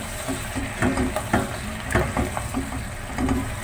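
Spatula stirring sliced potatoes, tomatoes, spices and freshly added yogurt in a pan of hot oil: a steady sizzle with scattered scrapes and knocks of the spatula against the pan.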